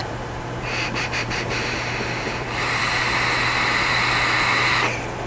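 A long drag on an Altus coilless vape tank: air and vapour drawn through the atomizer make a steady airy hiss for about two and a half seconds, which cuts off suddenly. A few short hissy puffs come about half a second in, before the main draw.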